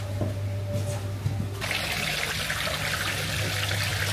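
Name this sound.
running water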